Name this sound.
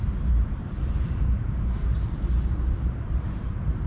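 bird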